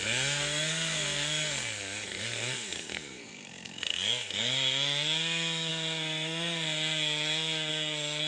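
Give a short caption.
Gas chainsaw engine running at high revs while cutting into a pine trunk. Its pitch sags and recovers several times as the chain loads up in the wood.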